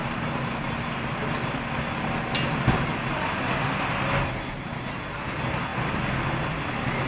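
A truck's engine running steadily with a low hum, and a single sharp knock about two and a half seconds in.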